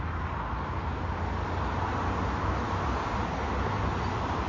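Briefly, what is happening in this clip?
Steady road traffic noise.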